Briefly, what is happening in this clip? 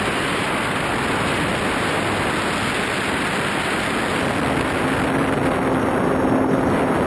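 Wind rushing over a camera mounted on the wing of an RC model plane in flight, with a faint motor and propeller hum that comes and goes.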